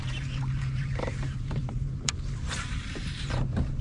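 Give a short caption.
Fishing rod and reel worked from a kayak: a cast with line hissing off the reel and the reel being cranked, with sharp knocks against the hull.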